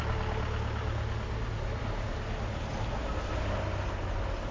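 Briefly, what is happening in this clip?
Road traffic: cars and trucks passing along the street, with engine tones coming and going over a steady low wind rumble on the microphone of a moving bicycle.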